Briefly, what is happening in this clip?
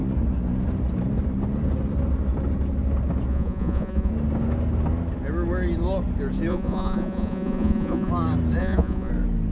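Can-Am Maverick X3 side-by-side's turbocharged three-cylinder engine running steadily at low trail speed.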